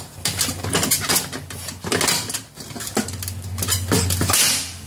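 Hand rivet pliers being squeezed to set a blind rivet in an aluminium frame: a series of irregular metallic clicks and clacks from the tool and the frame.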